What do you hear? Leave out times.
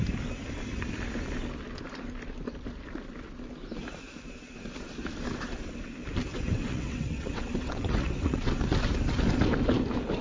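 Mountain bike riding a dirt singletrack: tyres running over the trail with chain and frame rattling over bumps, as heard from a camera on the rider.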